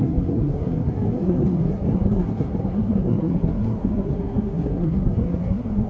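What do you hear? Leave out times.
Car engine hum and tyre noise at a steady cruising speed, a continuous low drone.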